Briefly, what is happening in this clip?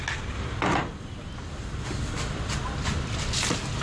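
A knife scraping and cutting through a fish on a wooden chopping board.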